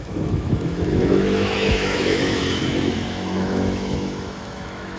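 A motor vehicle passing close by, unseen: its engine and tyre noise builds, peaks about two seconds in, then fades away.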